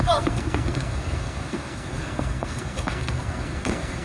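A child's sneakers hitting asphalt as he runs, heard as scattered short, sharp footfalls over a low steady outdoor background.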